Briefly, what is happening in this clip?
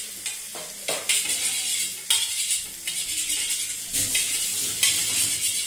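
A spoon beating raw eggs in a stainless steel bowl.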